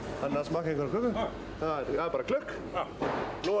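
Men talking in Icelandic.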